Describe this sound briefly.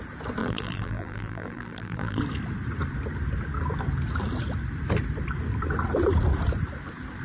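Water lapping quietly against a plastic kayak hull as it glides on calm water.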